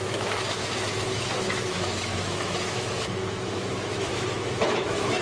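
Heavy demolition machinery running steadily: a diesel engine note under a dense, rough wash of noise.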